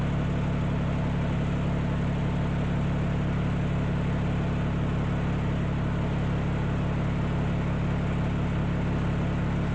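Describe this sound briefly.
Cummins ISL inline-six diesel engine of a 2002 Neoplan AN440LF transit bus running at a steady, unchanging pitch, heard from inside the passenger cabin.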